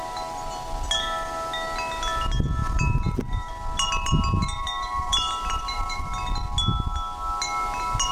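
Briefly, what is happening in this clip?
Wind chimes ringing: many overlapping bell-like metal notes that ring on and blend.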